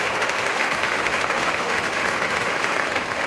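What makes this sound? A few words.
audience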